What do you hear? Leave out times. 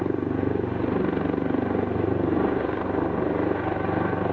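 US Coast Guard HH-65 Dolphin helicopter in flight, its turbine and rotor sound running steadily. Several held tones slowly shift in pitch as it passes.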